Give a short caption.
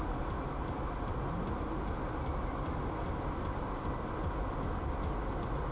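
Steady road noise inside a car cruising at highway speed: tyre and wind noise, even in level and heaviest in the low end.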